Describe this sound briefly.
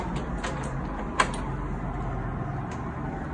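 A hinged closet door being opened: a few light clicks.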